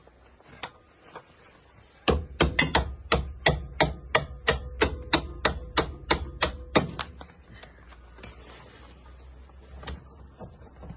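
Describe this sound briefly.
Hammer blows on a seized bolt in a classic Fiat 500's front suspension, driving it out from the other side.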